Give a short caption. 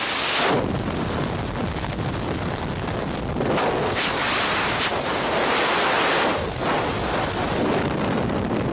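Loud freefall wind rushing over a helmet-mounted camera's microphone during a skydive.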